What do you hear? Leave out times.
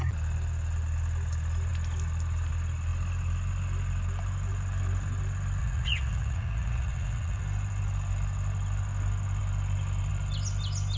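Pond-side ambience dominated by a steady low rumble.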